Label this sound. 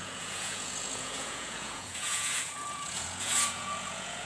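reversing alarm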